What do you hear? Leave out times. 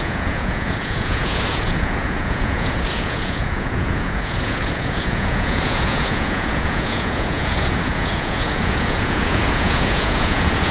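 Airflow rushing past the onboard keychain camera of a Cularis RC glider in flight, a steady, loud hiss of wind noise.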